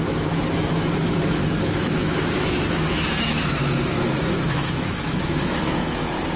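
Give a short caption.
A steady mechanical hum and rumble, like motor traffic or a running engine.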